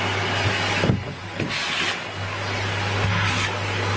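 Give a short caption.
Numatic Henry canister vacuum cleaner running steadily, a constant motor hum and rush of air.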